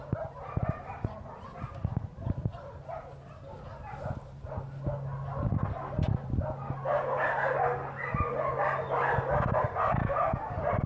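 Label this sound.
dog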